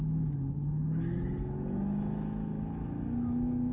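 Supercharged 6.2-litre LT4 V8 of a Chevrolet Camaro ZL1 accelerating hard, heard from inside the cabin, its pitch climbing in several steps.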